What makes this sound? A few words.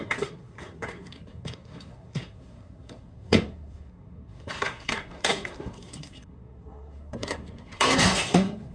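microwave oven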